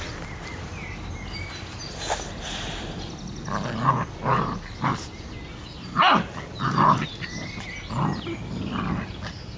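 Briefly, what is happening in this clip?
Six-week-old Irish setter puppies playing with a cocker spaniel, making short dog noises in bursts, growls and small barks. The bursts come in two clusters.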